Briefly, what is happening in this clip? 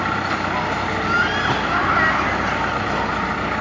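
Heavy diesel engine running steadily.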